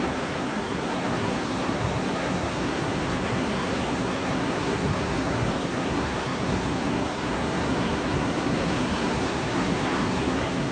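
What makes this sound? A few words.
river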